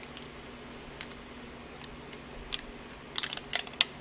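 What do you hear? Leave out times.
Small, freshly hardened steel spring clips clinking as they are handled and lifted out of a quench pot: scattered light clicks.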